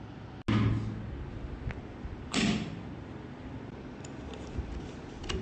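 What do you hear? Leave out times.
Steel parts of a light machine gun clicking and knocking together as they are fitted during reassembly.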